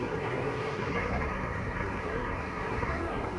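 Helicopters flying in overhead: a steady engine and rotor noise.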